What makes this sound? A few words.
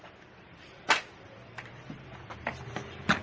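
paper handling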